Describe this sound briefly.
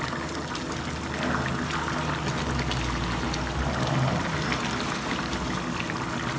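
Thick sauce simmering and bubbling in a pot on a gas stove as a plastic spoon stirs through it, with small pops and ticks over a steady bubbling hiss.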